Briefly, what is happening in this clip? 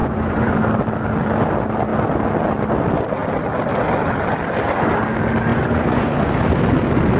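Outboard motor of a G3 HP180 bass boat running at high speed, a steady engine drone under heavy wind buffeting on the microphone.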